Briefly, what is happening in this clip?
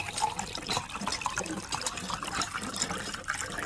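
Water running steadily from a thin plastic tube and splashing onto sand-covered plastic toy vehicles.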